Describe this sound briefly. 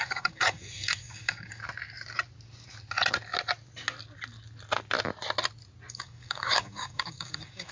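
A metal ladle mixing canned stewed beef into cooked buckwheat in a large aluminium pot, with irregular scrapes and clinks against the pot.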